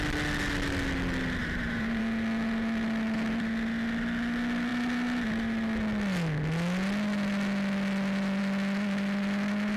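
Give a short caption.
High-revving sport motorcycle engine heard from on board at speed, with wind rush.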